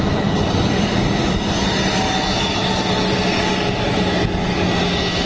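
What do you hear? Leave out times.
Airbus A320 airliner's twin jet engines running at taxi power as it rolls along the taxiway: a steady rumble with a high whine.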